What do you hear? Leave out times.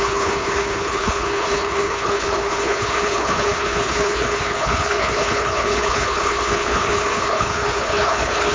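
Motorboat engine running steadily at speed while towing a banana boat, its pitch holding nearly even, with wind buffeting the microphone.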